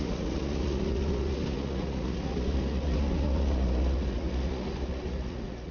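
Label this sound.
excavator engine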